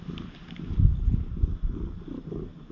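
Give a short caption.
Domestic cat purring close to the microphone, a quick rhythmic low rumble.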